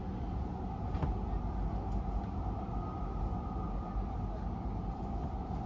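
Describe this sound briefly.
AnsaldoBreda P2550 light rail car running at speed, heard from inside the operator's cab.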